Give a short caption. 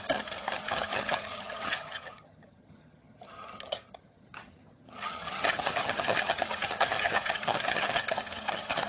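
Toy dog coin bank's small motor and plastic gears whirring with rapid clicking as the dog moves to eat the coin.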